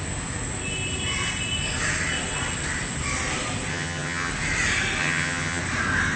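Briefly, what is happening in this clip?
Crows cawing again and again, short calls scattered throughout, over a steady low rumble.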